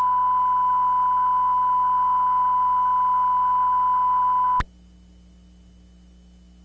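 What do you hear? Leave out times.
A steady, single-pitched test tone recorded on a VHS tape after the programme, held unchanged for almost half a minute with faint tape hiss under it.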